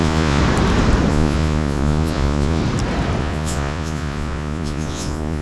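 Steady low rumble of wind on the microphone by the sea, with a few faint crackles from a wood campfire.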